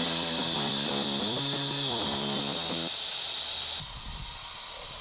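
Mitre saw cutting through a stack of aluminium extrusions, a loud high-pitched hiss. About four seconds in it drops to a quieter, duller run with a low rumble, then cuts off abruptly near the end.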